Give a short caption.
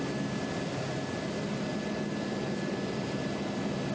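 Airbus H125 (AS350 B3e) helicopter in cruise flight, heard from inside the cabin: a loud, steady drone of its single turboshaft engine and rotors, with a constant high whine running through it.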